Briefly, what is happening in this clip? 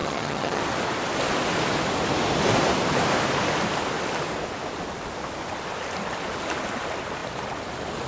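Ocean surf.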